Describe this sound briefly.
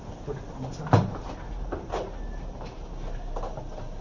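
Scattered small clicks and knocks of washing-machine parts being handled and fitted together during reassembly.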